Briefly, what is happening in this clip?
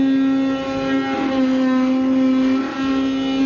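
CNC oscillating-knife cutting machine running as it cuts carpet car mats: a steady, even-pitched machine hum with a string of overtones, wavering briefly a few times.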